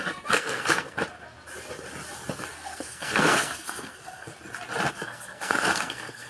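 Rustling and crunching of a woven plastic sack and the rubbish being gathered by hand into it, in irregular bursts, loudest about three seconds in.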